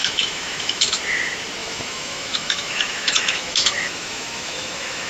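Computer keyboard typing: faint, scattered keystrokes in small irregular clusters.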